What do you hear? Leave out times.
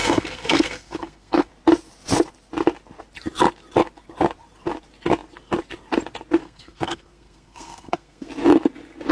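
Hard crushed ice being bitten and chewed close to the microphone.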